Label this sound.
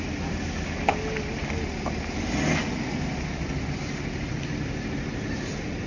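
hand pump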